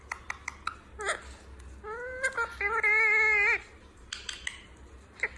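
Rose-ringed parakeet nibbling at a ballpoint pen, its beak making quick clicks and taps, with a long, wavering call between about one and a half and three and a half seconds in.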